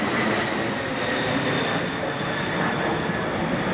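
Boeing 747 Shuttle Carrier Aircraft passing low overhead and moving away: loud, steady jet noise from its four engines, with a thin whine that slowly falls in pitch.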